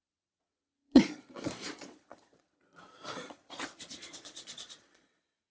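A sudden knock about half a second in, then rustling, then hands rubbed briskly together near the end, about eight strokes a second.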